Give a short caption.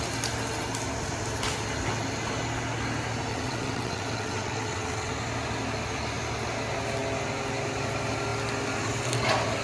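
Diesel engine of a John Deere forestry machine running steadily.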